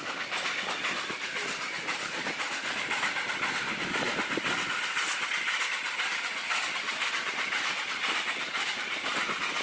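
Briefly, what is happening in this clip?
Steam train hauled by a Hunslet Austerity 0-6-0ST saddle tank, heard from an open coach window while running: the coaches' wheels clatter over the rail joints under a steady rush of running noise and wind.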